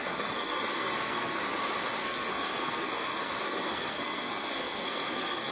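Steady rushing of river water, an even hiss with no separate splashes or knocks.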